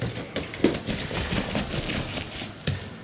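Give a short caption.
Footsteps and scuffling of a barefoot person and a cat chasing each other across a floor and rug.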